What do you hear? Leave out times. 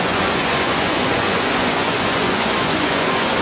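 Whitewater of the Throne Room, a class V rapid on the Futaleufu River, rushing as a steady, dense roar of water that cuts in suddenly.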